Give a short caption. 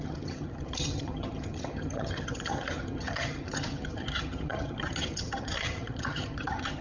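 Belgian Malinois chewing and crunching a beef rib bone.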